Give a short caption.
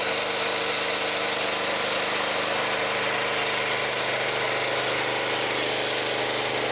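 A few clicks.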